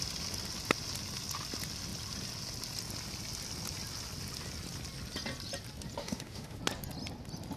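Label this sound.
frying meat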